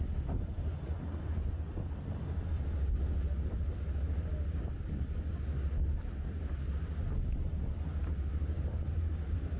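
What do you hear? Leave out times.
Steady, loud wind noise buffeting the microphone aboard a small motorboat under way at sea, over the sound of water rushing past the hull and the boat's engine.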